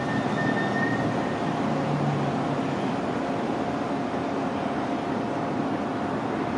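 Sikorsky UH-60M Black Hawk helicopter's main rotor and twin turboshaft engines running steadily as it lifts off and hovers low.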